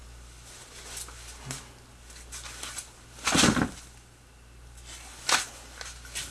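Scattered light clicks and knocks from a practice pistol being handled and from feet shifting through a pivot. The loudest is a short thump about three and a half seconds in, followed by a sharp click about two seconds later.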